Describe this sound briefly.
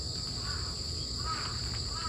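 Outdoor insects chirring in a steady, high-pitched drone, with an animal giving a series of short repeated calls.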